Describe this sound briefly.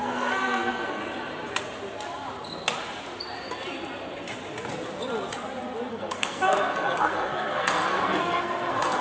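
Badminton rackets hitting shuttlecocks during doubles rallies: sharp cracks at irregular intervals, over indistinct voices of players.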